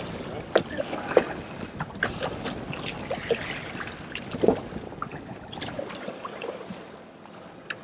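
Lake water lapping and sloshing against a fishing boat's hull, with scattered clicks and knocks from a fish being worked out of a landing net on the deck.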